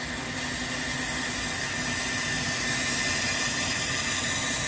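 Bandsaw running steadily with dust collection drawing at the blade while a glued-up hardwood countertop is fed through it. It makes an even machine noise with a constant high hum in it.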